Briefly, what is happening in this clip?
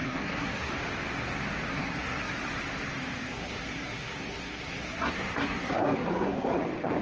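Water jets of the Bellagio fountains shooting up and spraying into the lake.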